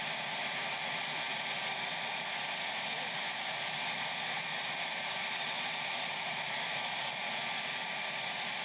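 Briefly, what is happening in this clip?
Sikorsky VH-3D Sea King helicopter on the ground with its twin turboshaft engines running and main rotor turning: a loud, steady turbine whine and rotor noise that holds even throughout, mixed with heavy rain.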